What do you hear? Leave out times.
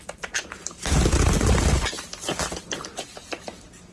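Close kissing and nuzzling of a small parrot: scattered quick lip smacks and clicks.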